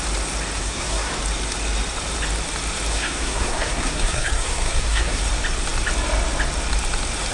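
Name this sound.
fishing reel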